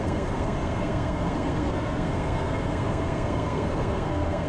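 Steady cockpit noise of an airliner on final approach: an even rush of airflow and engine noise with a faint steady whine above it.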